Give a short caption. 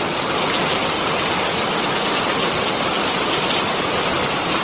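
Steady rain falling on tree leaves: an even hiss flecked with many small drop ticks.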